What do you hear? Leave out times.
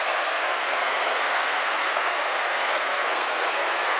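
Muddy flash-flood water rushing in a steady torrent, a continuous even rush with no letup.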